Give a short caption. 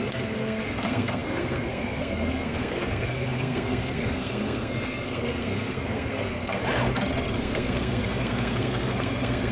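RepRap 3D printer running a print: its stepper motors whine in steady tones as the print head moves over the part.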